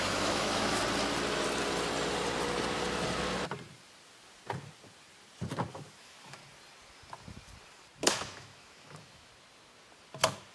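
A John Deere tractor's diesel engine running steadily, cut off abruptly after about three and a half seconds. Then dead branches are tossed into the tractor's steel loader bucket: four sharp knocks a second or two apart.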